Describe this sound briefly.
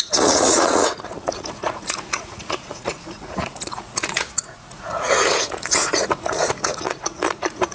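Close-miked eating: wet chewing and lip smacks of chicken and wide belt noodles, with several longer drawn-out slurps of noodles spread through.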